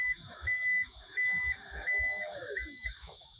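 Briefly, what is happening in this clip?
Toyota Land Cruiser 300's power tailgate opening.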